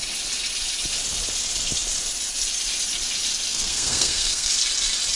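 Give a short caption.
Water running steadily from a bath mixer tap, the stream splashing onto a tiled shower floor: an even hiss. The tap is left running to test for hot water, which comes out ice cold.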